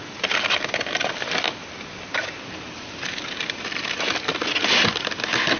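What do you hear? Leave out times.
Paper towels crinkling and rustling as they are handled.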